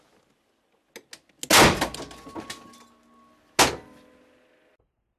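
A Nokia 6230 mobile phone exploding as a 50,000-amp pulse from a 4-kilojoule capacitor bank is dumped through it: a very loud bang about one and a half seconds in, with a metallic ringing that dies away over the next second or so. A second sharp crack follows about two seconds later, and a few faint clicks come just before the bang.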